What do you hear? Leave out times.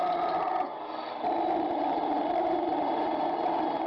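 Two dogs howling together in long, drawn-out notes.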